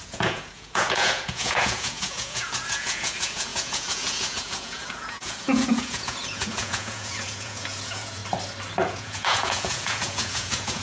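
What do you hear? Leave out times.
Salt being shaken from a plastic salt container over live snails in a stainless steel sink: a rapid, even rattling of shaken salt with grains pattering onto the shells and steel, in two spells. A few sharp knocks come before it.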